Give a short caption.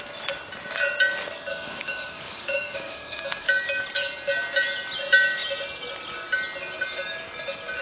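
Bells on grazing cows, clanking and ringing irregularly in many quick strikes.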